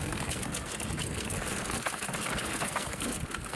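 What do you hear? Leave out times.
Raleigh Tekoa 29er hardtail mountain bike riding down a rough dirt singletrack: tyres crunching over dirt and loose rock and the unsuspended frame and 3x8 drivetrain rattling over bumps, with an irregular clatter of small knocks over a steady rushing noise.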